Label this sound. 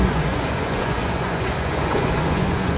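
4WD engine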